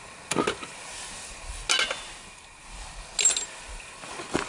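A few sharp metallic clicks and clinks, about a second or more apart, one with a brief ring, from a pistol being handled in its wooden rest.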